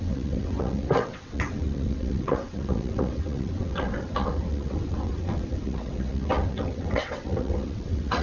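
Scattered light clicks and taps of small plastic toy pieces and little plastic doors being handled on a miniature toy kitchen set, the sharpest click about a second in.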